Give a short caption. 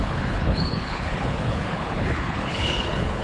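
City street traffic: a steady rumble of passing vehicles, with a few brief horn toots.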